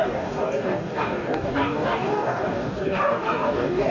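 A dog barking amid the background chatter of people.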